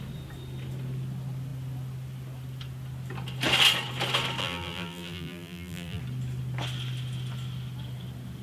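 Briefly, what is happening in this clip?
Level-crossing barrier drive humming steadily at a low pitch as the boom arm rises, with no bell.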